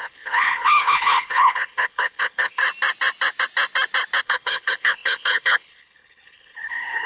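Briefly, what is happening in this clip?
Junglefowl calls from a bird-lure recording.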